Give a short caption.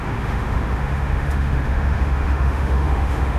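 Road traffic.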